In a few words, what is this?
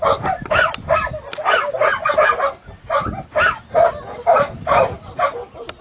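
dog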